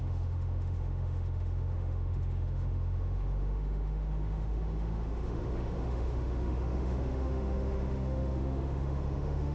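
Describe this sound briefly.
Cessna 172's piston engine and propeller heard from inside the cockpit, running steadily at low taxi power.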